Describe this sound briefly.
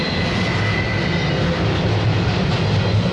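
Double-stack intermodal well cars of a freight train rolling past, a loud, steady noise of steel wheels on the rails.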